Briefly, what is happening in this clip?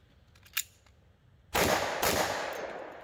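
Shots from a Colt Delta Gold Cup 10mm pistol.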